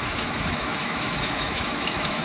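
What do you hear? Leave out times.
Water pouring and splashing steadily over a metal gas grill, running off its lid and control panel onto concrete.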